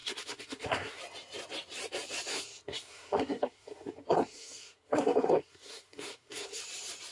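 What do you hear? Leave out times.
Brush scrubbing shoe polish into leather work boots in quick back-and-forth strokes.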